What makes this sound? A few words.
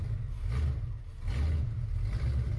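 truck engine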